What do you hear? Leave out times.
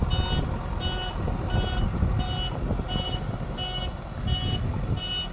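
JCB 3DX backhoe loader reversing.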